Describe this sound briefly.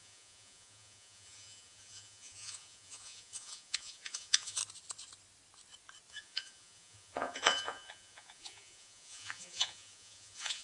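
A wooden spoon stirring diced strawberries and sugar in a glass bowl, with wet squishing and many small clicks and scrapes against the glass.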